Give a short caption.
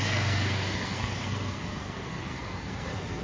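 Motorcycle passing close by.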